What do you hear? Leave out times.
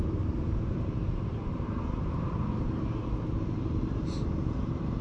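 Steady low mechanical rumble with a constant hum.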